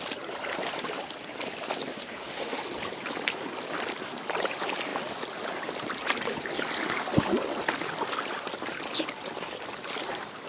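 Water splashing and dripping from kayak paddle strokes, with water sloshing around an inflatable kayak as it moves along the river.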